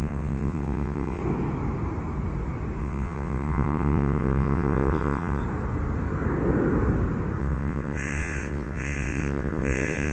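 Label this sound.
bird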